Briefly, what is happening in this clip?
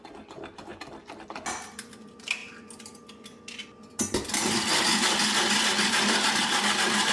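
Kitchen handling sounds: a metal spoon stirring and clinking against a glass measuring cup and bowl, with scattered knocks and taps.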